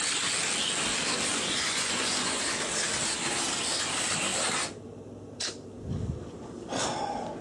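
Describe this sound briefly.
HO-scale brass 4-8-4 model steam locomotive running along the track, its motor and gear train giving a steady grinding, ratcheting whir.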